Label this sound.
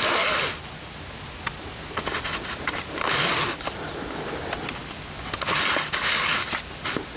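breathing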